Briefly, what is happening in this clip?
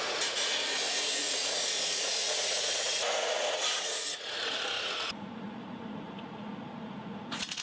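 Scattered clinks and knocks of metal parts being handled.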